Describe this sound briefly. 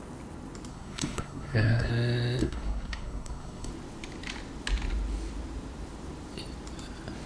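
Computer keyboard keys and mouse buttons clicking at scattered moments.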